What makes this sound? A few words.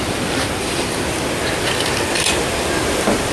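cutting leaves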